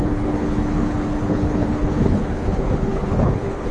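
Steady drone of a cruise ship's machinery, a constant hum over low rumble, with wind buffeting the microphone on the open deck.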